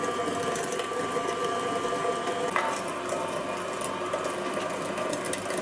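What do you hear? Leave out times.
Electric meat grinder running steadily while grinding pork, a steady motor whine with a few light clicks.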